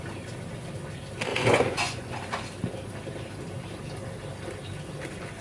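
Dry coconut-husk chunks and crushed charcoal rustling and clinking as they are pressed down into a terracotta pot by hand. There is one louder burst of handling about one and a half seconds in and a couple of small knocks soon after, over a steady low hum.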